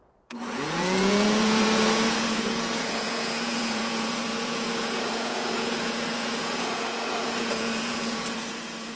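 A whirring hum starts suddenly, glides up in pitch over about a second, then holds steady over a hiss, fading near the end.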